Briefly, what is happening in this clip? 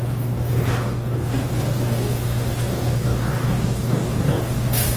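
Steady low hum of a teaching kitchen, with faint background voices and a few light knocks of dishes on the counter.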